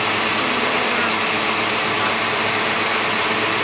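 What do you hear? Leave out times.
Fire engine's motor idling steadily, an even low hum.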